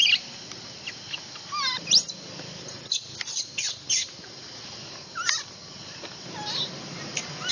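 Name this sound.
monkey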